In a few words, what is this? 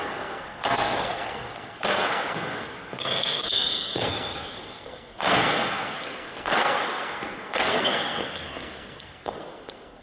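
badminton rally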